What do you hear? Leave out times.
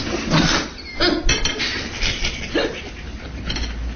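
Cutlery clinking and tapping on china plates as people eat at a table: a series of irregular sharp clinks.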